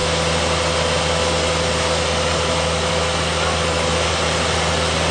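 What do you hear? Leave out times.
Bobcat skid loader engine running steadily at high throttle, under load as it holds tension on a pull line to a tree being felled.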